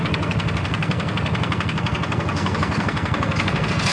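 Yamaha NMAX scooter's single-cylinder engine idling steadily with a rough, unusual knocking noise, the sign of a worn piston and cylinder bore that need replacing. A brief hiss sounds near the end.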